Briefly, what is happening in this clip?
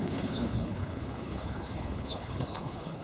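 Small birds chirping in short, high, falling calls, about half a dozen spread through, over faint outdoor background.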